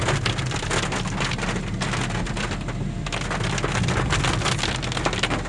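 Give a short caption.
Car cabin noise while driving in rain: a steady low road and engine rumble, with rain pattering on the roof and windscreen.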